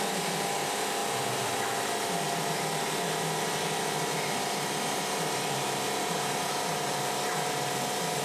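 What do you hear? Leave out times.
Bridge saw's diamond sawblade cutting a miter through a 3 cm Dekton slab: a steady cutting noise with several constant tones over a hiss, unchanging in pitch and level.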